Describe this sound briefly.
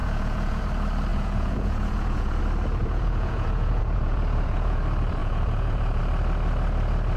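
A diesel aircraft tow tractor idling with a steady low hum.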